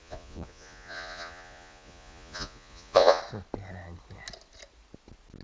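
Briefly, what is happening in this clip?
Light clicks of a hand tool and small metal parts being worked on a leaf blower's engine block.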